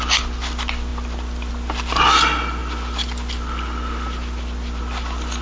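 Brass chamber brush on a T-handle rod scrubbing through a chamber of a .22 revolver cylinder: faint scratchy scraping with a few light clicks, and a short louder rasp about one and a half seconds in, over a low steady hum.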